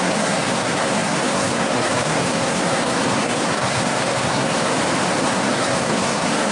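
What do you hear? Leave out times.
Steady, even rush of flowing river water, an unbroken hiss with no pauses or changes.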